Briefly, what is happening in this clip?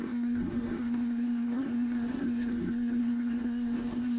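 Electric blower motor running steadily with a constant hum, forcing air into a charcoal furnace, with a few faint knocks later on.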